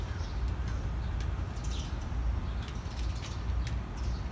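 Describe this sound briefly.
Small birds chirping, many short high calls scattered irregularly, over a steady low rumble.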